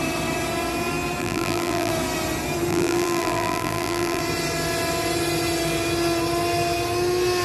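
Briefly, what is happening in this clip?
Router mounted in a router table running steadily at high speed, its bit trimming the edge of a half-inch wood panel along a template.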